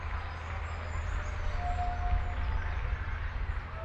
Eversten Holz, Oldenburg - Brunnenlauf, kids marathon
starting...
(Sony PCM D50, Primo EM172)
Oldenburg, Germany, 5 June 2016